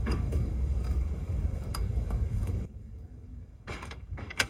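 A few light clicks of small metal parts being handled and set into a Rochester 2-jet carburetor body, the sharpest near the end.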